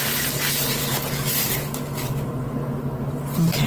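Soft rustling of hands handling a paper towel at the table, strongest in the first two seconds, over a low steady hum.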